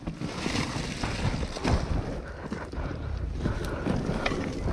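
Wind rumbling on the microphone, with scattered knocks and rattles.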